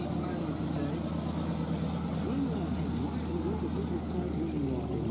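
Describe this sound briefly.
A biplane's radial engine running at a steady low idle while the plane taxis, propeller turning.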